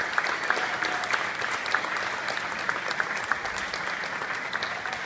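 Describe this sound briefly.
Audience applauding.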